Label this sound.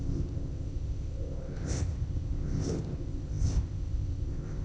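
straight razor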